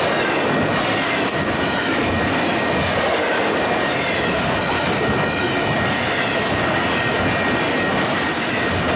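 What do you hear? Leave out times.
Union Pacific double-stack container train passing at speed.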